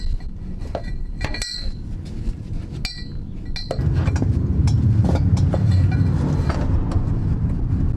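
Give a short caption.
Metal clinks and taps with a short ring, from hands working a bracket and cable loose under a car.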